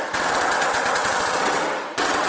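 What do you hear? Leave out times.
Pneumatic air hammer driving the caulked edge of a filter cloth into the groove of a filter press chamber plate.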